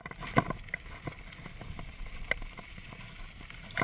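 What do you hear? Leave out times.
Mountain bike rolling fast down a gravel track: a steady rumble of tyres on the loose surface with frequent sharp clicks and rattles from the bike.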